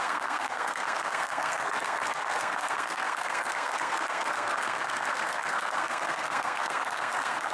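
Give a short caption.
A large audience clapping.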